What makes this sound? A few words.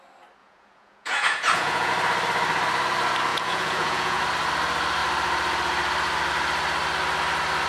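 motorcycle engine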